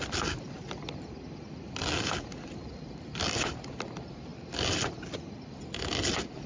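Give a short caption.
A blade chopping on wood.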